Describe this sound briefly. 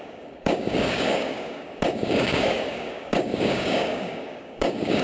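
AR-15-style semi-automatic rifle fired in rapid strings of sharp shots.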